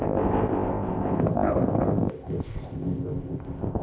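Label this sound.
wind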